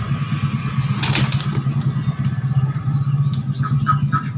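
A fighting rooster flaps its wings and strikes at a hanging target in a brief burst about one and a half seconds in. From about four seconds on, poultry give short squawking calls several times a second, over a steady low hum.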